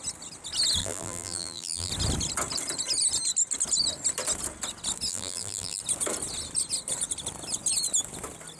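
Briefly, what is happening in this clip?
A flock of white-eyes chattering at a feeder, a dense run of rapid high twittering chirps with fluttering wings as birds land, jostle and take off.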